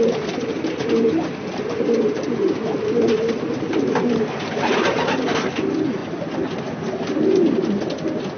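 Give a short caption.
Young racing pigeons cooing, a continuous overlapping low warble, with a few short flurries of wing flaps.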